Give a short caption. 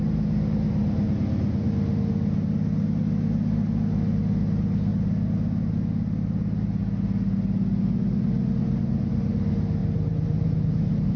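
Used 2016 Detroit Diesel DD15 inline-six diesel engine running on a test stand at a steady speed, an engine the seller says runs excellent.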